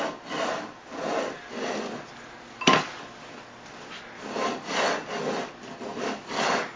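Metal dog bowl scraped back and forth over a tile floor in short repeated strokes, about one or two a second, fewer in the middle, with one sharp knock about two and a half seconds in.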